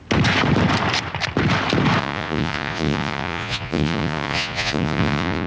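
Rapid gunfire: many shots in quick, overlapping succession, with a short break just after the start, dying away near the end.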